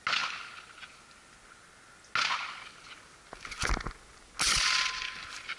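Three shotgun shots about two seconds apart, each a sharp report with a decaying tail; the last is the loudest and rings longest. A quick cluster of knocks comes just before the last shot.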